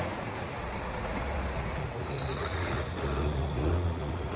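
Diesel engine of a Tatra 6x6 off-road trial truck working under load as it crawls over a steep dirt slope, with a thin high whistle slowly falling in pitch over it.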